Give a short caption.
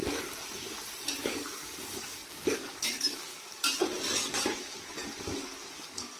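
Potatoes, onions and green chillies frying in oil in a large aluminium pot with a steady sizzle.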